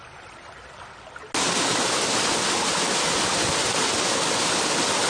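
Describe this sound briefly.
Running water in spliced clips: a creek flowing softly.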